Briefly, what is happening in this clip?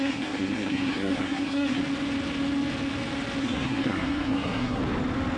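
Hubsan Zino Pro quadcopter's four brushless motors and propellers humming steadily in forward flight, recorded close up by a GoPro mounted on top of the drone.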